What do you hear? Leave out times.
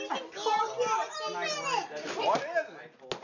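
Excited children's voices, high-pitched chatter and squeals overlapping.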